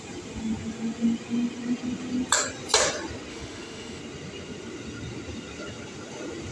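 Electric commuter train rolling slowly past the platform. A low hum pulses for about two seconds, then two sharp knocks come about half a second apart near the middle, followed by steady running noise.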